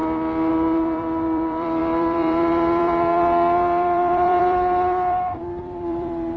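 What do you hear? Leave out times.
Kawasaki ZX-25R's inline-four engine running loud through a Leo Vince GP Corsa Evo short full-system exhaust while riding: one steady pitched exhaust note that climbs slowly.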